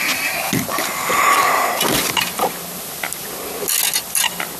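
A few sharp clicks and knocks of handling, with a cluster about four seconds in, as fishing line is drawn in by hand over the side of a boat.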